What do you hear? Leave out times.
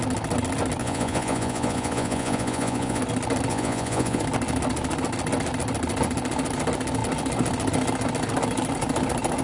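Treadle straight-stitch sewing machine running steadily without a pause, its needle stitching rapidly as a solid satin fill is embroidered freehand in a hoop.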